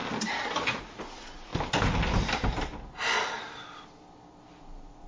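Apartment front door being opened and shut as someone comes in, with a dull thump a little over one and a half seconds in.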